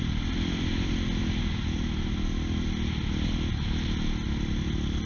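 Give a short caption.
Husqvarna FC450 dirt bike's four-stroke single-cylinder engine running under way.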